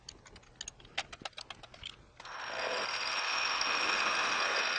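A run of scattered metallic clicks and rattles as the lathe is set up. About two and a half seconds in, the Precision Matthews 1127 lathe's spindle starts up and runs steadily with a high whine.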